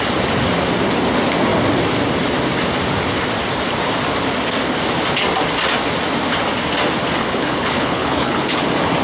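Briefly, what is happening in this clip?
Steady rain falling.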